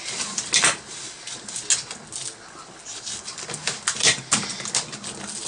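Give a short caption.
Irregular clicks, taps and knocks of hand tools and plastic parts being worked during a laptop keyboard replacement.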